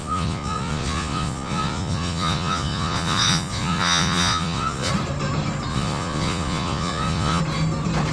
beer bottle recycling worth $11.43